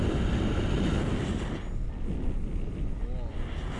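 Airflow buffeting an action camera's microphone in tandem paraglider flight: a loud, steady low rumble of wind noise. A short wavering voice-like sound comes through about three seconds in.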